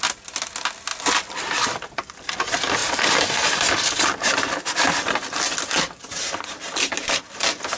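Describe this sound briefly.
Styrodur foam part being worked loose from double-sided tape on a CNC spoil board: irregular rubbing, scraping and tearing of foam and tape, with no spindle running. The tape holds hard enough that the spoil board's surface tears away bit by bit as the part comes off.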